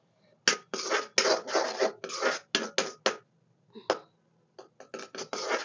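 A metal ladle scraping against an iron kadhai in a run of short, loud scrapes, about three a second, with a pause of about a second in the middle.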